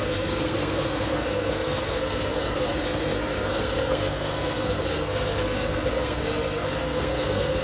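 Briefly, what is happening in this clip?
12 kg Probat Probatone P12 Series 2 drum coffee roaster running: a continuous, even machine whir with a steady hum, and no cracking of beans.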